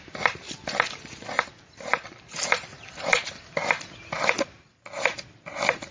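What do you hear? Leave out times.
Kitchen knife slicing a red onion lengthwise on a wooden cutting board.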